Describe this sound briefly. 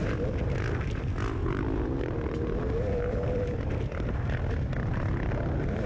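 Dirt bike engine running hard under load, its pitch rising and falling repeatedly as the throttle is opened and closed, with a steady rush of wind noise underneath.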